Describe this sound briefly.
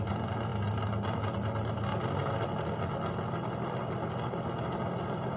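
Racing engines running steadily and loudly, a constant engine drone with no breaks.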